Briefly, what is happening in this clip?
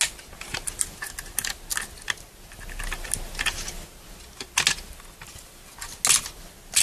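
Irregular small clicks, taps and scrapes of plastic and circuit board being handled as a laptop motherboard is fitted into the notebook's plastic base.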